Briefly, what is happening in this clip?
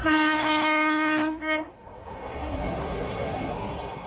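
Indian Railways passenger train's horn sounds two blasts of one steady tone.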